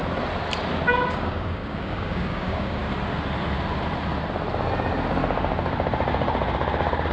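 Steady urban road traffic noise from passing cars and motorbikes, with a brief car horn toot about a second in.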